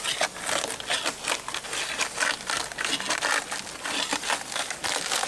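Bark being pried and peeled away from the wood of a felled log along a scored line: irregular crackling and tearing, with a few louder rips.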